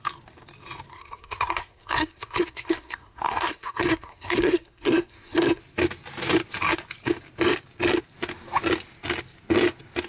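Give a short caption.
Crushed ice being bitten and chewed close to the microphone.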